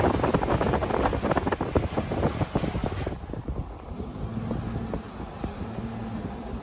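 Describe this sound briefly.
Wind buffeting the microphone, with road noise from a moving car.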